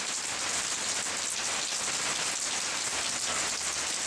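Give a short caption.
Heavy rain falling steadily on leafy foliage: a dense, even hiss made of countless fine drop patters.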